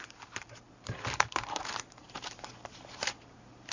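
Clear plastic stamp and die packages crinkling and rustling as they are handled and shuffled across a desk, in a run of short irregular crackles.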